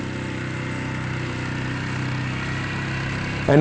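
Quad bike (ATV) engine running at a steady speed, an even, low-pitched hum.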